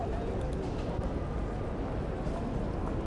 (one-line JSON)
{"title": "munich, main station - train to augsburg", "date": "2011-05-13 12:52:00", "latitude": "48.14", "longitude": "11.56", "timezone": "Europe/Berlin"}